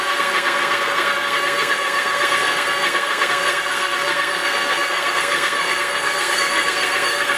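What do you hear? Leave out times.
Metal lathe running at speed with a steady whine while the tool takes a smoothing cut across the face of an aluminum part.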